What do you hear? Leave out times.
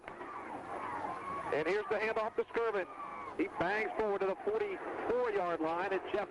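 Voices talking throughout, with no pause.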